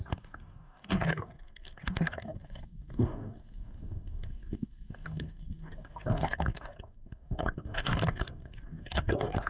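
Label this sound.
water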